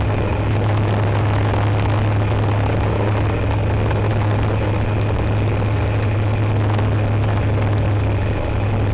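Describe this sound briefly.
Rotax 912 ULS flat-four engine and propeller of an Aeroprakt A22LS Foxbat ultralight running steadily in flight, a loud, even low drone heard from inside the cockpit.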